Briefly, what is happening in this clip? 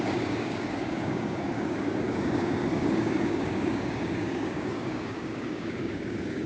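Small sea waves breaking and washing up over a sandy beach.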